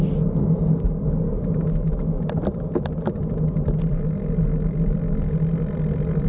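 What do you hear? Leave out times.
Steady wind and road rumble picked up by a bicycle-mounted camera while riding.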